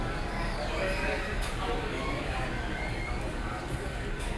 宜蘭市南門里, Yilan City - In the fast food restaurant
McDonald's, Ordering counter
Sony PCM D50+ Soundman OKM II
Yilan City, Yilan County, Taiwan, 5 July 2014